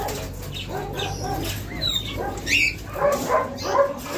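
Dogs yipping and whimpering in short, repeated calls, with a few high chirps from caged birds.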